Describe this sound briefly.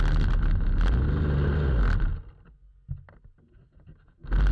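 26cc two-stroke RC boat engine very close by.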